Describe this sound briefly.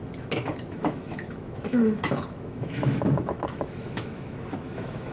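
Snack packaging being handled: scattered crinkles and sharp clicks in several short bursts.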